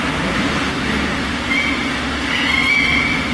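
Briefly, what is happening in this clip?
Steady low mechanical rumble and hum of room noise inside a large hangar, with faint higher tones coming and going.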